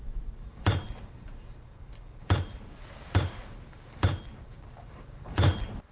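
Six hammer blows about a second apart, driving a mailbox post into the ground.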